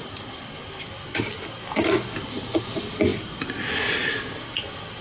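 A few light, scattered clicks and taps of small fly-tying tools and a glue bottle being handled while glue is dabbed on the thread wraps, with a soft rustle near the end.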